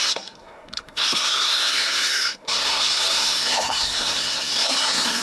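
Cordless drill boring a 1-inch hole through a wooden Samson post, running in three bursts with short stops between. Its high whine wavers as the bit works in the wood, and it cuts off suddenly near the end.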